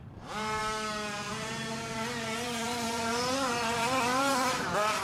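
A 30 Degree North short course RC truck's Taylor 46GT two-stroke gas engine running at high revs as the truck drives. It starts about half a second in, holds a fairly steady pitch, then rises and falls with the throttle and dips briefly near the end.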